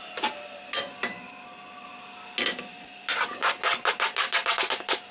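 Diced tomatoes being scraped off a plastic cutting board into a nonstick frying pan: a few separate clicks and knocks, the loudest about a second in, then a quick run of rasping scrapes, about six a second, as the board is worked against the pan's rim.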